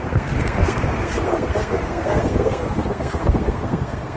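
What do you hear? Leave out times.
Wind buffeting the microphone: a steady rumbling hiss.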